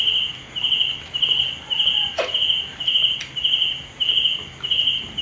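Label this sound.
rooster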